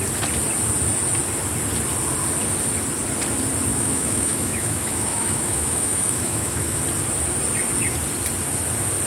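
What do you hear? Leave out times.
Steady high-pitched drone of an insect chorus in the field, over a low steady rumble.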